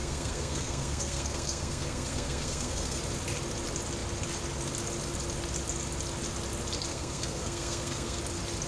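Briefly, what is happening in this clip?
Garlic and tomato tadka frying in hot oil in a pan: a steady sizzle with scattered small crackles.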